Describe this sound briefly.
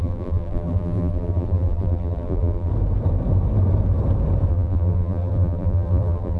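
Car engine and tyre road noise heard from inside the cabin while driving, a steady low drone.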